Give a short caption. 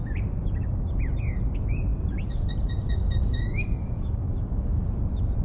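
Small birds chirping in short, repeated calls over a steady low background rumble.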